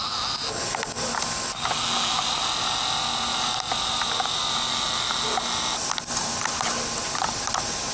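A steady high-pitched hiss of a summer insect chorus, broken by about a dozen sharp clicks of a handheld camera being handled, several of them close together in the second half.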